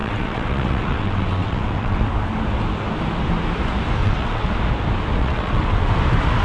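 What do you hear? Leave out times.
Car driving on a wet road in the rain, heard from inside the cabin: a steady hiss of tyres and spray over a low engine rumble.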